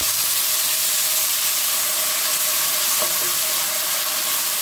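Onion paste sizzling as it fries in hot oil in an aluminium pot, a steady hiss, while a wooden spatula stirs it around the pan.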